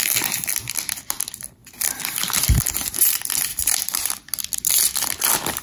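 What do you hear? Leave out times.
Foil wrapper of a 2014 Bowman baseball card pack being crinkled and torn open by hand.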